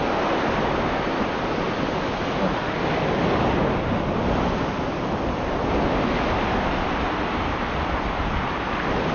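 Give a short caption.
Sea waves breaking and washing over shoreline rocks, a steady surf that swells and eases, with wind buffeting the microphone.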